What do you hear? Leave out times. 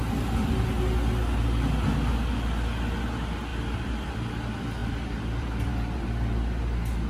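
Tobu Urban Park Line electric train pulling out of the platform.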